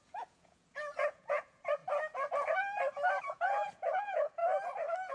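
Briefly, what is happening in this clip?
A pack of beagles baying as they run a rabbit's scent trail, many voices overlapping.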